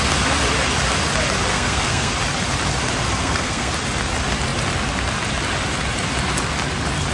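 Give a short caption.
Steady rainfall on an umbrella overhead, over a low rumble of city street noise.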